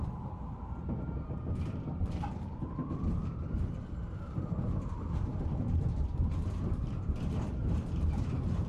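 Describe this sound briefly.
An emergency vehicle's siren wailing.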